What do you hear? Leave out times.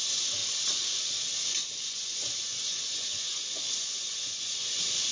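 Diced tomatoes sizzling in hot oil with sautéed garlic and onion in a stainless steel pot over a high gas flame.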